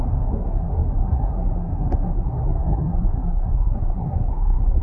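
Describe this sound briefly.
Interior cabin noise of a Kia Optima Plug-in Hybrid at motorway speed: a steady, low rumble of road and wind noise.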